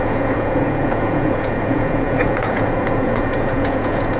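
Creality CR-10 3D printer running mid-print: a steady hum from its fans and stepper motors, with a few faint clicks.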